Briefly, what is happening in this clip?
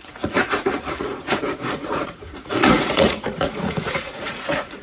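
Parcel packaging being torn open and rustled by hand, irregular crackling with several sharp snaps.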